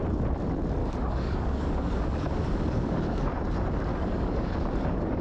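Steady, heavy wind buffeting on a GoPro action camera's microphone from riding a road bike at speed. The furniture-pad windscreens on the camera's mics are badly stuck on, so more wind noise comes through than it should.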